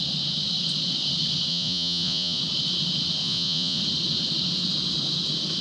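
Insects droning in a steady, continuous high-pitched chorus that sets in just as the sound begins and holds unbroken, over a faint low hum.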